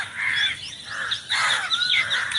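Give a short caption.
A flock of birds calling over one another: a busy, unbroken run of short chirps and harsh calls.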